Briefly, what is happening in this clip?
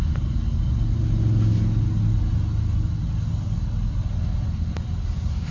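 Steady low road rumble inside a moving car, with a kitten's short, sharp sneezes.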